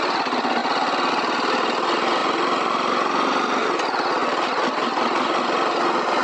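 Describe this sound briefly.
BMW G310R's single-cylinder engine and exhaust, heard from the saddle while riding at a steady easy pace, rising and falling a little in pitch with small throttle changes.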